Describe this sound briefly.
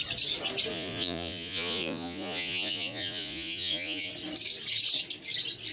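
A flock of caged lovebirds, peach-faced euwing mutations and Fischer's, chattering with continuous, dense high-pitched chirps.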